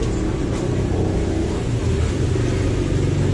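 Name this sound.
rumble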